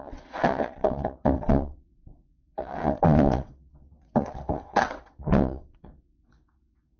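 Handling noise: clusters of knocking thumps and rustling as the phone and nearby things, such as a plastic bag, are moved about, in several bursts over about six seconds.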